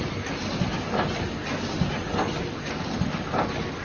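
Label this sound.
packing machine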